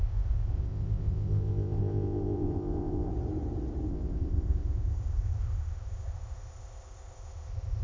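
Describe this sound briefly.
Dark ambient soundtrack.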